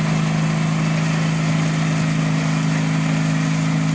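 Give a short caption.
Sears Roper GT18 garden tractor's 18 hp Briggs & Stratton horizontal twin running at a steady speed, driving a 42-inch shaft-driven snowblower through deep snow. The engine note holds even throughout, under a constant rushing of the blower and thrown snow.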